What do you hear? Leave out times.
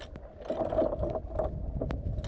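Kamba (Bongkawil) shells clicking and scraping against each other and the boat's hull as a mesh net bag of them is handled.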